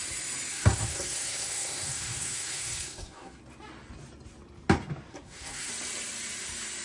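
Kitchen tap running as hands are washed before kneading dough. The water stops for about two seconds a little past the middle, then runs again, with a couple of short knocks at the sink.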